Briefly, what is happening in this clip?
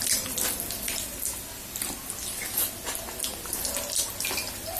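Close-miked wet eating sounds: chewing, lip smacks and mouth clicks as khichdi is eaten by hand, with soft squishing of rice mixed by fingers on a steel plate.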